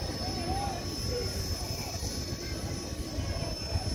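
Wind rumbling on the microphone, with distant voices of people calling and talking.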